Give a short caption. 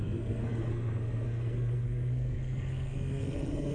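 Racing kart engine heard onboard, revving up along the straights and dropping in pitch when the driver lifts for corners.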